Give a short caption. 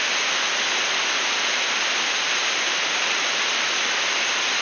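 Meltwater stream cascading over rocks: a loud, steady rushing hiss of white water.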